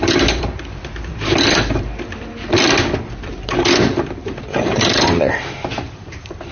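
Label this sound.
ratchet wrench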